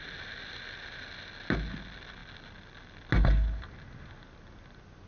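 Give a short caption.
Aerial fireworks shells bursting overhead.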